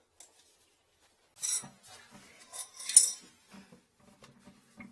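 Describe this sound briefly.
Clatter and clinks of a porcelain one-piece toilet and hand tools being handled on a tiled floor.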